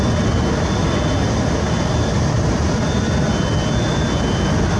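Boeing 747-8 jetliner flying over on approach, a steady low jet rumble.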